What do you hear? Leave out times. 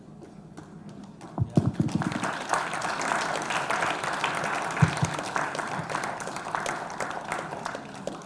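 A cough.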